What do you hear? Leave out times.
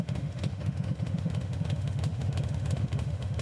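Cruiser motorcycle engine running at cruising speed on the road, with wind buffeting the microphone.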